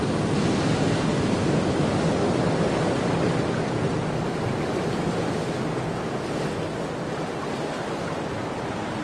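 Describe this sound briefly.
Heavy post-storm ocean surf breaking and washing among shoreline rocks.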